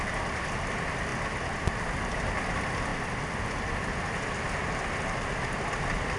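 Heavy rain pouring steadily in a severe thunderstorm, with one sharp tick about two seconds in.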